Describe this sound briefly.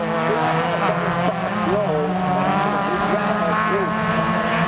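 Autocross race car engines on a dirt track, revving up and falling back again and again through gear changes and corners as the cars race.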